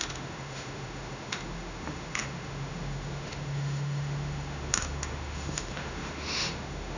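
A handful of light, scattered clicks as small lock pins are tipped out of a brass ASSA cylinder plug and handled on a wooden pin tray, over a steady low hum.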